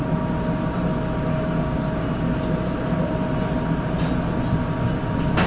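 Steady mechanical hum of commercial kitchen equipment: a low rumble with two faint steady tones. A sharp clack about five and a half seconds in.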